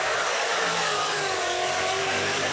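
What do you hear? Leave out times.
Inside the cabin of a twin-turbo 5.0 Coyote V8 Mustang GT on a drag pass: the engine revs up and down in steps as it pulls through the gears.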